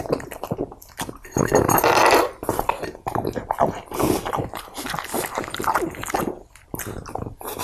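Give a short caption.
French bulldog eating from a bowl: wet chewing and crunching in short, irregular bites.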